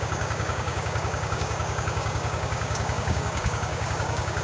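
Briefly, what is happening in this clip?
An engine running steadily at idle, an even drone that does not change speed.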